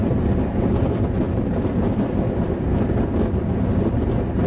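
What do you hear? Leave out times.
Passenger train running along the line, heard from an open carriage window: a dense, steady rumble of wheels on rail mixed with rushing air, with a faint high squeal from the wheels on the curve.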